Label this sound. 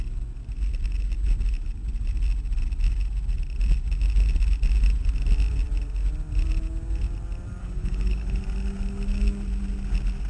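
car engine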